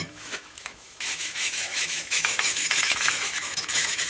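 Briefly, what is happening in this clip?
Socket ratchet clicking in quick runs as the brake caliper bracket bolts and the rotor's T27 Torx screw are turned out.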